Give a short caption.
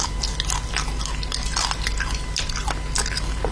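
Close-miked biting and chewing of spicy braised fish.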